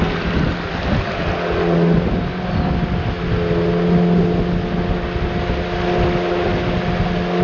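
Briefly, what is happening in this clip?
Longboat outboard motor running under way.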